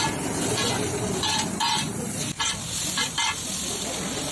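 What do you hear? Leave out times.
Two metal spatulas clanking and scraping on a large flat metal griddle as chowmein noodles are tossed and stir-fried, over a steady sizzle.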